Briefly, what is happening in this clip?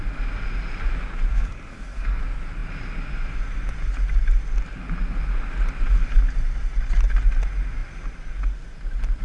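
Wind buffeting the microphone of a helmet-mounted camera during a downhill mountain bike descent on a dry dirt trail, a heavy steady rumble. Tyre noise on the dirt runs underneath, with scattered clicks and rattles from the bike.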